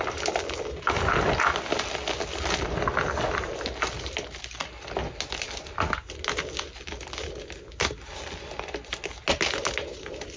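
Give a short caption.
Hands squeezing and crumbling chunks of gym chalk treated with fabric softener: a continuous crunchy crumbling, dense with irregular sharp crackles and snaps, a few of them louder.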